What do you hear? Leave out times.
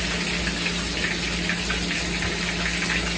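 Bluegill fillets frying in hot grease: a steady sizzle over a low, steady hum.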